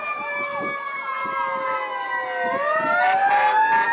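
Several fire apparatus sirens wailing at once, their pitches sliding slowly up and down and overlapping. A new siren sweeps up about two and a half seconds in, and a few short, loud blasts come near the end.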